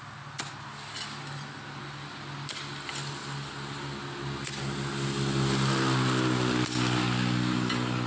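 A road vehicle's engine passing by, growing louder to a peak about six seconds in and then fading. Over it, a hoe blade strikes the hard ground with a sharp knock about every two seconds while dragging soil into a small grave.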